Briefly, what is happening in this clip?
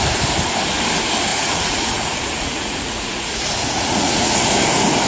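Small sea waves breaking and washing up a sandy beach at the water's edge, a steady surf wash.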